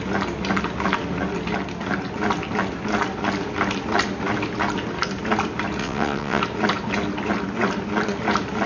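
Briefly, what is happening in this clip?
A plastic stirring stick churning a thick silicone-emulsion dressing mix in a plastic pail.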